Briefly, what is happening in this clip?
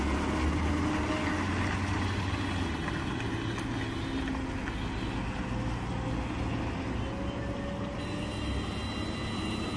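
Road traffic rounding a hairpin bend: heavy truck and other vehicle engines running as they pass.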